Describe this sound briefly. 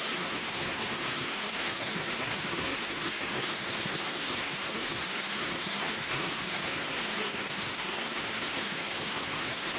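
Steady high-pitched chorus of insects droning without a break.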